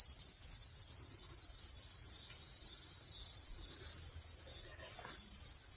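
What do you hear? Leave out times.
Steady high-pitched chorus of field insects.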